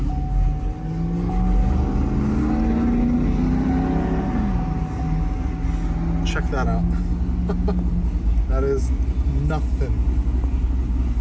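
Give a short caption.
A GMC Sierra's cammed V8 (BTR stage 4 cam) idling through a Corsa Extreme equal-length exhaust with no resonators, heard from inside the cab as a steady low rumble.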